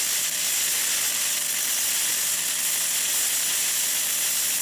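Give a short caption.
Gasless flux-core arc welding on 2 mm steel with a Parkside PIFDS 120 A1 inverter welder: the arc crackles and hisses steadily without a break. A low steady hum sits under it.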